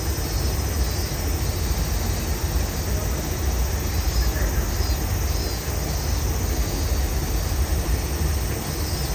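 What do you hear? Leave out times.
Outdoor ambience carried by a steady insect chorus, a high-pitched pulsing that repeats without pause, over a low background rumble.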